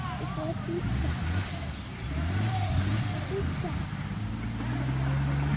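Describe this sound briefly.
An off-road 4x4's engine running and revving up and down as the vehicle works through deep mud.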